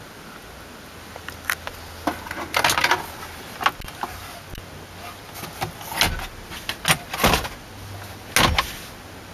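A string of sharp plastic clicks and knocks from a 2009 Dodge Ram's dashboard glove box being unlatched, opened and handled.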